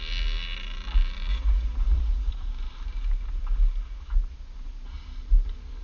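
Dirt bike engine running, muffled under heavy wind buffeting on the camera microphone. A higher engine whine is heard for the first second and a half, then fades.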